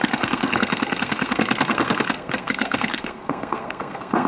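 Paintball markers firing in a fast, even stream of about ten shots a second, then slowing to scattered shots after about two and a half seconds, with a louder shot near the end.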